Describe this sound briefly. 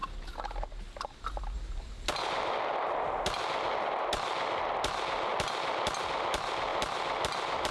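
Glock 19X 9mm pistol fired in a string of about fifteen shots.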